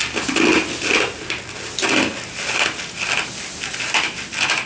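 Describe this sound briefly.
Close-miked mouth sounds of someone chewing food with the mouth closed.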